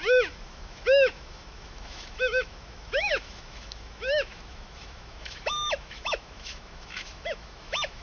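Metal detector target tones as the coil is swept over a dug hole and its dirt pile: about ten short beeps, each rising and falling in pitch, some in quick pairs, with a higher, flat beep about six seconds in. They signal the target, now out of the hole, somewhere in the loose soil.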